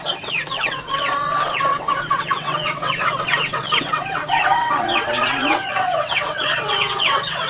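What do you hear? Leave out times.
A flock of native chickens with chicks clucking and peeping busily as they crowd in to feed.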